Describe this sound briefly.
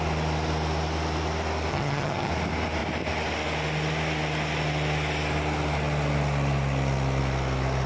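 Diesel engine of a Mahindra 475 tractor pulling a fully loaded trailer.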